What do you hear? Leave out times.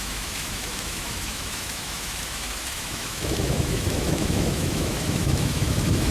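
Steady rain.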